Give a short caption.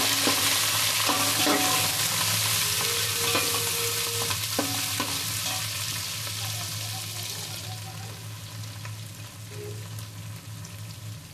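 Sliced onions sizzling loudly in hot oil in a large aluminium pot, with a few knocks and scrapes of a slotted steel spoon against the pot as they are stirred.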